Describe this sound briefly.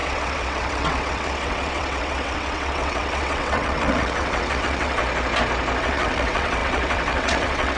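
Sewer vacuum truck's engine idling steadily.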